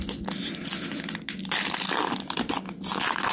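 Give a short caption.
A baseball card pack's wrapper crinkling and tearing as it is opened.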